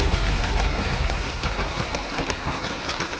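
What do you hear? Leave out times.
Lego 9V train rolling on plastic track, its wheels making many light, irregular clicks over the rail joints.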